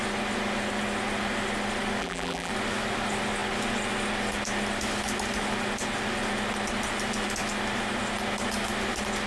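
Typing on a computer keyboard while writing a message reply: scattered keystroke clicks, coming thicker from about four and a half seconds in, over a steady low hum.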